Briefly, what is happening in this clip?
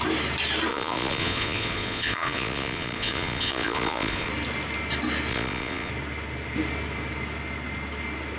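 Steel ladle scraping and stirring chicken, onion and tomato frying in a pressure cooker, over a steady sizzle.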